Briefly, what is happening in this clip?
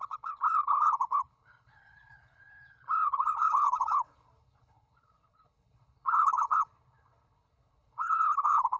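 Several zebra doves (perkutut) cooing.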